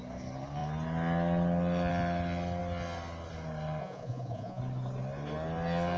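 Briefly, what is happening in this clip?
Engine of a large-scale radio-controlled aerobatic model plane in flight.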